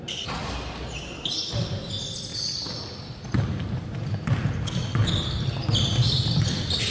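Basketball game in a large gym: a ball being dribbled on the hardwood court and short sneaker squeaks as players run. Voices and crowd noise grow louder about halfway through.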